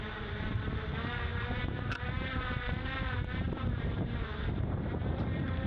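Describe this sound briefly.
Electric thruster motor of a small autonomous boat whining, its pitch wavering up and down as the waves load and unload it. Underneath is a steady low rumble of wind and choppy water against the hull.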